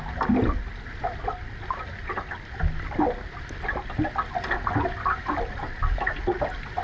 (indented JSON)
{
  "title": "Maneiciai, Lithuania, underwater listening",
  "date": "2021-04-09 14:30:00",
  "description": "Stormy day. Hydrophone in the water near some water pipe.",
  "latitude": "55.61",
  "longitude": "25.73",
  "altitude": "141",
  "timezone": "Europe/Vilnius"
}